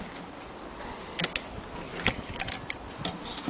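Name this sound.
sewing machine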